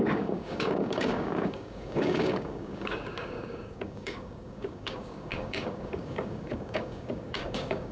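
A corded desk telephone's handset is picked up with rustling and clunks, a brief tone sounds, then a run of sharp single clicks, about two to three a second, as a number is dialled.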